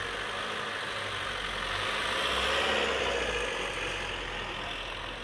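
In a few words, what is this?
vehicle engine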